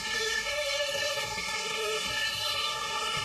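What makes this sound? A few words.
fire engine siren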